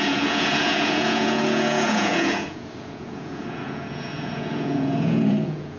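A Pontiac Trans Am's V8 engine passing at speed, its pitch dropping sharply as it goes by about two seconds in. A second, quieter car engine then swells and fades past near the end.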